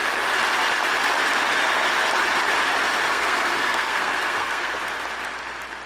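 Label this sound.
crowd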